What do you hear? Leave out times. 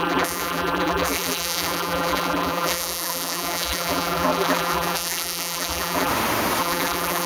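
Railroad tank cars of a freight train rolling steadily past, with a continuous noise of steel wheels running on the rails.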